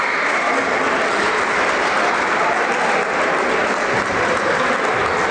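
Spectators applauding steadily in a sports hall.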